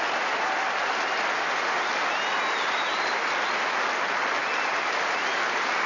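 Theatre audience applauding steadily, with a few faint high calls from the crowd heard over it around the middle.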